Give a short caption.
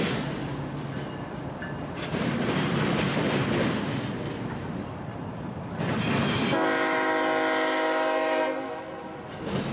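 Diesel freight locomotive's multi-chime air horn sounding a long blast, a short one and another long one, a crossing signal, over the loud rumble and clatter of the passing train.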